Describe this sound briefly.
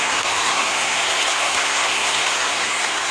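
00 gauge model train running past on the layout.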